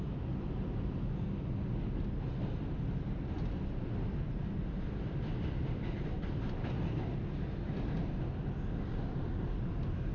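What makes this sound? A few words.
subway train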